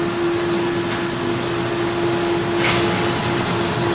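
Electric overhead bridge crane running as it carries a suspended load: a steady motor hum with one constant tone, and a faint knock about two and a half seconds in.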